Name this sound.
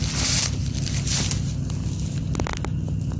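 rustling grass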